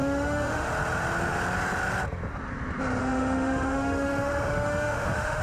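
Volkswagen Passat W8's 4-litre W8 engine accelerating hard, its pitch climbing steadily, breaking off briefly for a gear change a little over two seconds in, then climbing again from lower revs, over steady road noise.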